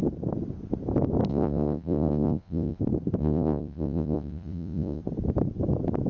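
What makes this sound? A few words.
wind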